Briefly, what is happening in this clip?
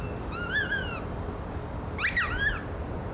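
Cardigan Welsh corgi whining in short, high-pitched, rising-and-falling squeaks while waiting for its ball.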